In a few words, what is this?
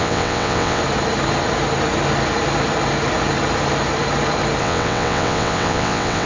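van engine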